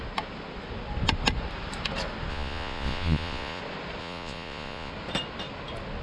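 Several light clinks and taps, a few close together early and one more later, over a steady rushing noise.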